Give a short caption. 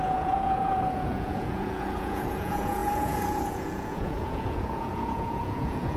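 Go-kart engine running hard.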